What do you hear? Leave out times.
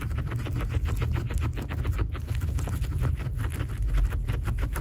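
Guinea pig chewing corn husk and silk: a faint, steady run of rapid small crunching clicks.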